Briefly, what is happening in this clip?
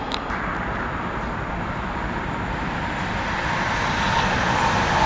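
Electric commuter train approaching on the track.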